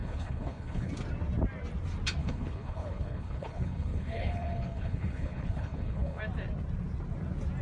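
Steady low rumble of a tour boat's engine, with wind on the microphone and faint passenger chatter.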